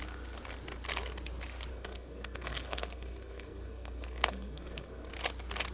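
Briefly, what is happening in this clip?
Plastic Rubik's cube being turned, its layers clicking and clacking in quick irregular runs.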